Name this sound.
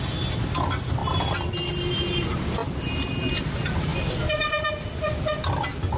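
wok spatula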